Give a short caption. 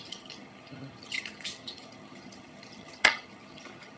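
Eating sounds from balut (boiled duck eggs): small crackles of eggshell being peeled and wet squishing.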